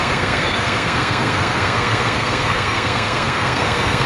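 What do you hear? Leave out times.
Scania P310 fire truck's diesel engine running with a steady low rumble, heard from inside the cab.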